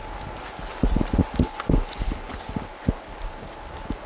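Irregular soft knocks and taps on a table, picked up by a desk conference microphone, bunched about a second in, over a faint steady tone from the sound system.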